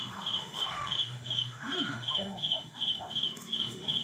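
A high chirp repeats steadily at one pitch, about three times a second. A brief lower call comes about two seconds in.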